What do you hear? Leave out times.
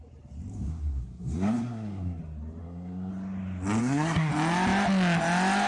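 Suzuki Katana's small petrol engine revved while the vehicle stands still.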